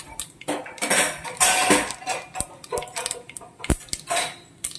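Fennel seeds and whole spices sizzling and popping in hot oil and ghee in a metal pot, with many sharp clicks and a louder rush of sizzle around one and a half seconds in.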